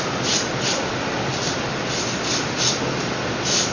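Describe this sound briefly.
Gem Jr single-edge safety razor scraping over stubble on the neck in a faint run of short, quick strokes during a touch-up pass.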